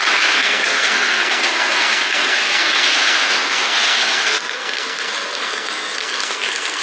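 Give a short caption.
OO gauge model trains running along the track: a steady rattling hiss of small metal wheels on rail.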